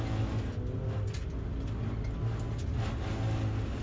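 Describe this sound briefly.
Toyota 86 (ZN6) 2.0-litre FA20 flat-four engine heard from inside the cabin.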